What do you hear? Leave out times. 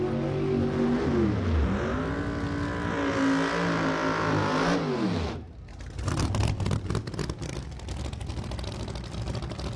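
A drag race car's engine at full throttle.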